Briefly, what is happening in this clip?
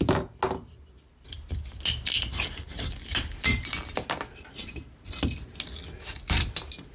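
Steel-on-steel taps and clinks from taking apart a rusty folding knife on a small anvil.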